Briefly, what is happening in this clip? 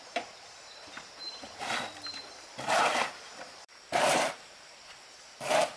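Broom sweeping sawdust.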